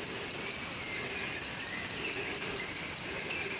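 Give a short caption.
Steady high-pitched chorus of insects.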